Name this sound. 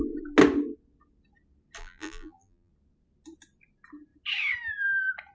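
computer mouse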